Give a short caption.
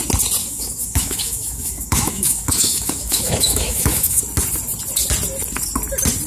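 Basketball being dribbled on a concrete court: a string of sharp, irregularly spaced bounces, mixed with players' footsteps.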